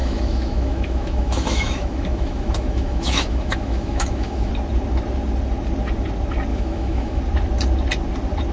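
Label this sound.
slurping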